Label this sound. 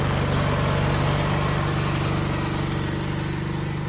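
lawn tractor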